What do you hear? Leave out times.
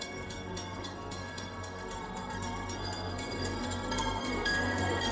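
Grade crossing warning bell ringing in rapid, steady strokes while an MBTA GP40MC diesel locomotive approaches.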